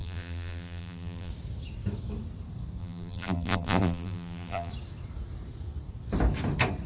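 The steel hood of a 1957 Chevrolet Bel Air being unlatched and raised: a short metallic clunk and creak about three seconds in, then another clatter and creak of the hood hinges about six seconds in.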